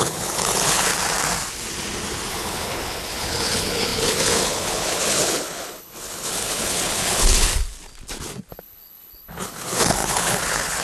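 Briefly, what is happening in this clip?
Sand being cut close to the microphone: a steady rustling hiss of grains sliding and crumbling, broken by two short silent pauses.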